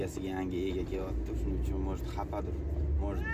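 A man talking in a car's cabin, drawing out one word into a long rising-and-falling glide near the end, over the car's low rumble.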